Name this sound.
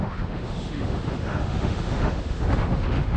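wind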